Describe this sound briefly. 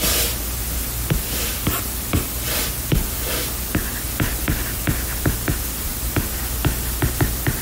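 Stylus tapping and writing on a tablet's glass screen.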